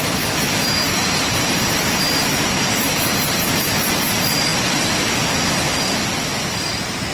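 Steady rushing of a river in flood, an even roar with no breaks. Faint short high chirps repeat about once a second over it.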